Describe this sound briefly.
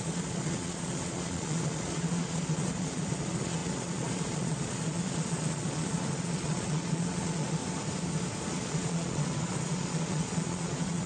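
Triumph TR1390 laser engraver running as it engraves lettering into a wooden axe handle.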